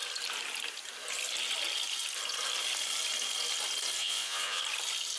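Water running from a braided flexible hose into a plastic drain pipe, from a newly connected hot-water line from the boiler that is still clearing air. The flow dips briefly about half a second in, then picks up again, with a single click about four seconds in.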